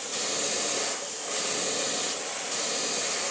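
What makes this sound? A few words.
airbrush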